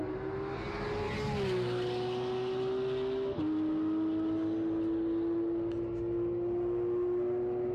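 Sports car engine under hard acceleration on a race track. Its note steps down at two upshifts, about one and a half and three and a half seconds in, climbs slowly in between, and eases off near the end.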